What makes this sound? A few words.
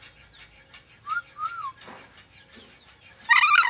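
parrot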